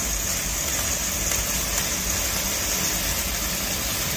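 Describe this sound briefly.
Indoor cake fountain (cake-candle spark fountain) burning with a steady sizzling hiss, with a few small crackles.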